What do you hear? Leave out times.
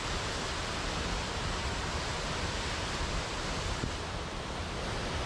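Waterfall: a steady, unbroken rush of falling water.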